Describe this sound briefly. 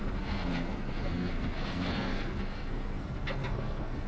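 Inside the cab of a KAMAZ rally truck driving over rocky ground: the diesel engine runs under load, its note rising and falling, while the cab rattles and clatters over the stones.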